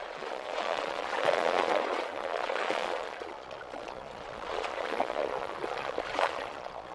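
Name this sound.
waves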